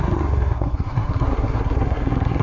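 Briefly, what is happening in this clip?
Motorcycle engine running steadily while the bike is ridden along the road, heard from the rider's seat.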